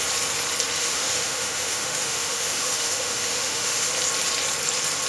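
Sliced onions and green chillies sizzling steadily in hot oil in a kadai as they are stirred.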